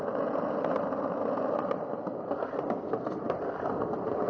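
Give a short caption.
Skateboard wheels rolling on asphalt: a rough, steady rumble with irregular clicks, growing louder.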